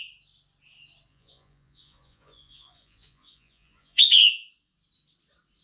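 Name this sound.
bulbul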